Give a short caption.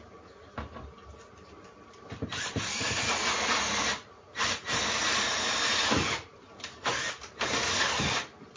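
Power drill boring holes down through the floor for aquarium plumbing.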